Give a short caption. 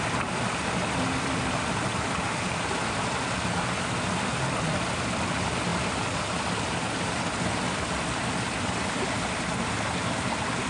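Muddy water rushing steadily through a shallow channel, an even, unbroken rush.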